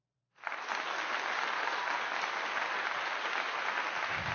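Applause, a crowd clapping, that cuts in suddenly about half a second in after dead silence and holds steady.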